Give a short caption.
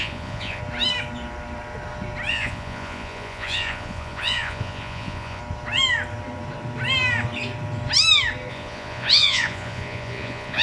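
Very young kittens mewing over and over.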